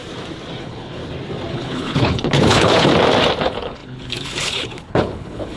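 Carpeted truck bed rug being handled and dropped onto concrete: a loud scraping rush about two and a half seconds in that lasts about a second. A sharp knock near the end as a sheet of plywood is lifted.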